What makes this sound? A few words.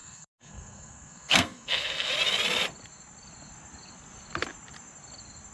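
cordless drill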